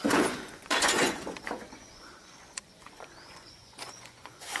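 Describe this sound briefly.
Footsteps crunching over rubble and broken glass.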